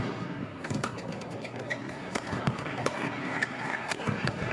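A badminton rally: rackets strike the shuttlecock with sharp hits at irregular intervals, while shoes squeak briefly on the court floor over a steady crowd murmur.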